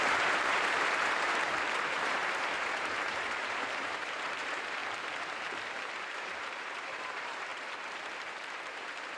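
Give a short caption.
Large audience applauding steadily, with a few voices calling out over the clapping.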